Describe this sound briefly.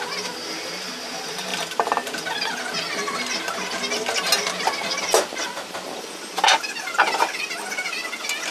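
Handling noise from a PC case: low rustling as it is moved about.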